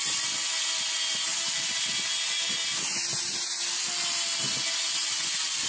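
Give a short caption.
Angle grinder fitted with a 600-grit sanding disc, running steadily as it sands a steel knife blade.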